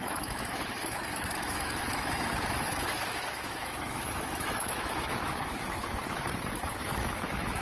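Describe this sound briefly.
Motorcycle riding along a dirt road.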